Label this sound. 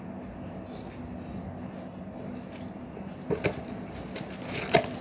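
handling noise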